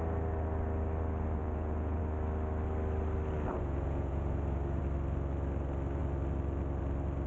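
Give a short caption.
SP140 electric paramotor's motor and propeller running steadily in flight, a loud hum of several pitched tones.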